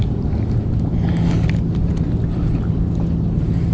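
Low steady hum of a boat engine, coming in about a second in, over a constant low rumble.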